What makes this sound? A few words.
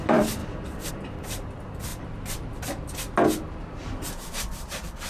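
sander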